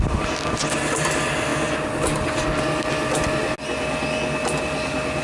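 Lorch toolroom lathe running: a steady mechanical whir with a faint whine and scattered light ticks.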